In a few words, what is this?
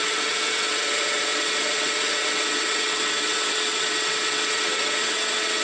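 power drill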